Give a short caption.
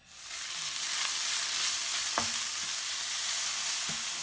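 Sliced pork hitting hot oil in a nonstick frying pan and sizzling loudly.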